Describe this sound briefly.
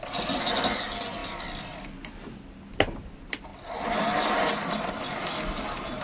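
Small electric motor and wheels of an OO gauge model Class 06 diesel shunter whirring as it runs along the track with its wagons. The whirr comes in two spells, with a few sharp clicks between them.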